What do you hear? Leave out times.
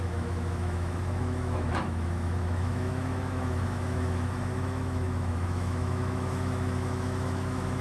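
Hitachi Zaxis 670 excavator's diesel engine running steadily under load as it digs into an earth face.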